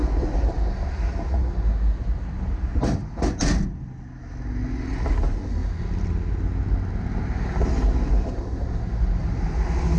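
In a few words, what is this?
car horn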